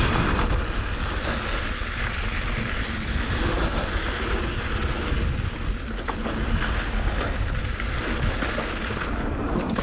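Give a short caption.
Mountain bike descending a rocky dirt trail at speed: wind buffeting the microphone over the rumble and crunch of knobby tyres on dirt and loose rock.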